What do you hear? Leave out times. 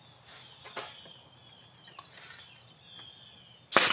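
Pneumatic brad nailer driving 5/8-inch brads into a wooden stile.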